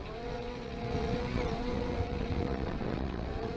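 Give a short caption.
Kart-cross motorcycle-type engine heard onboard, held at high revs with a steady note that breaks off briefly a few times, over a rough low rumble.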